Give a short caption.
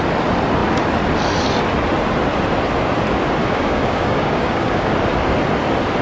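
Steady, even rushing noise with no pitch to it.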